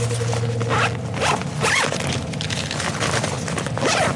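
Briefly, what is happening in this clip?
Bag zipper pulled in several short quick strokes.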